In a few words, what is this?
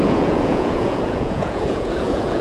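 ocean waves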